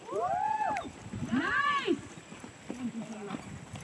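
A high voice calling out twice, each a long call that rises and then falls in pitch, with softer voice sounds after the calls.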